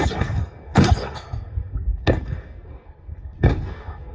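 Shotgun shots during a competition stage: four shots, the first two loud and about a second apart, then two weaker ones further apart, each followed by a short echo.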